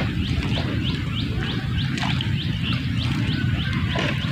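A bird calling in a rapid run of short rising chirps, about four a second, over a low steady rumble.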